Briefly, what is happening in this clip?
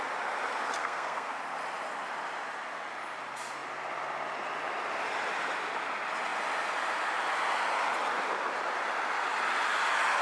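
Steady road-traffic noise of tyres and engines.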